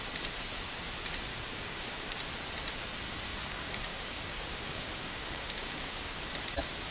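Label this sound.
computer mouse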